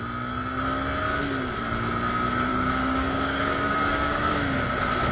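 Suzuki Gixxer SF 250's 249 cc single-cylinder four-stroke engine revving up under hard acceleration through the gears. The pitch climbs, drops with an upshift about one and a half seconds in, climbs again and drops with another shift near the end.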